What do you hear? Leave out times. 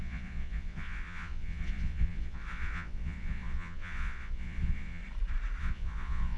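Mountain bike riding over a rough dirt and concrete-slab path: a steady low rumble from the ride, broken by frequent knocks and rattles as the bike goes over bumps.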